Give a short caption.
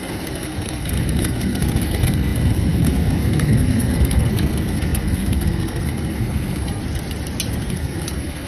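Steady rain hiss with scattered drip clicks.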